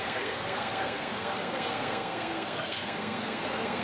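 Busy commercial kitchen: a loud, steady rush of machinery noise with people talking over it. A steady high tone runs for the first two and a half seconds, then stops.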